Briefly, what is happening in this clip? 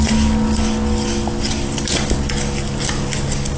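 Paper packet being handled and wrapped with thread by rubber-gloved hands: soft rustles, crinkles and small scrapes.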